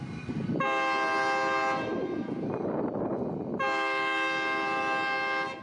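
Air horn of an EMD SD40 diesel locomotive sounding for a road crossing: a blast of about a second, then a longer blast of about two seconds, with the rumble of the train between them.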